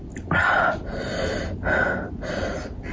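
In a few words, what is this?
breathing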